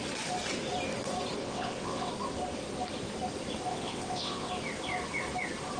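Birds calling: one bird repeats a single low note about two and a half times a second, and a run of four short, quick falling chirps comes near the end, with a few faint clicks from leaf litter.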